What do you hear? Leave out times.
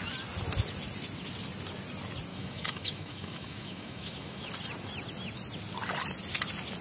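Insects buzzing with a steady high drone, with a few sharp clicks and rustles as a plastic container and a stone are handled and set down on dry ground.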